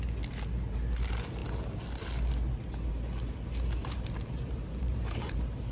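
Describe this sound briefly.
Plastic-wrapped sticker packs crinkling and rustling as a hand flips through them on a peg hook, in short irregular crackles over a steady low rumble.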